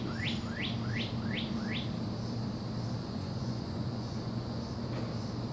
Suffex Green Ln NW, Atlanta, GA, USA - A Summer Evening w/ Cicadas
The sound of a typical summer evening near Atlanta, GA. Aside from the typical neighborhood sounds captured in previous recordings, the cicada chorus is particularly prominent around the evening and twilight hours. They start every day at about 5:30 or 6:00 (perhaps even earlier), and they continue their chorus until nightfall (at which time we get a distinctly different chorus consisting of various nocturnal insects). These are annual cicadas, meaning we hear them every single year, and are thus distinct from the 17-year cicadas being heard in other places in the country.
Georgia, United States, 28 June 2021